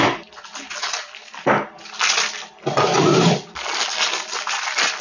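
Knocks and clatter of a plastic X-Acto knife case being opened and the hobby knife handled, then rustling and crinkling of a small plastic bag of dice being cut and pulled open, with small clicks near the end.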